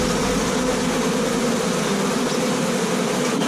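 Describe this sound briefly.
Carniolan honeybees buzzing steadily around an open hive, an even low hum.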